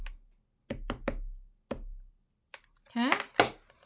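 Ink pad dabbed repeatedly onto a clear stamp in a stamp-positioning tool: a series of short, light knocks, three in quick succession about a second in, then two more spaced out.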